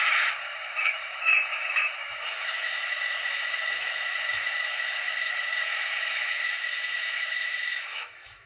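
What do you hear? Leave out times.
Sound decoder of a model Köf diesel shunting locomotive playing its engine sound through a small onboard speaker.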